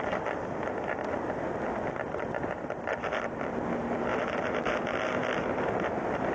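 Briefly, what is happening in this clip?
Car on the move: steady tyre and wind noise, with the engine faintly beneath.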